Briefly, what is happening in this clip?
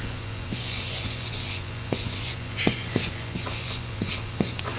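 Marker pen writing on a large white drawing wall: faint scratchy strokes with small clicks as the tip meets and leaves the surface, over a steady low electrical hum.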